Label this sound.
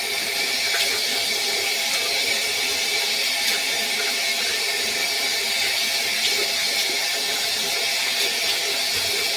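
water tap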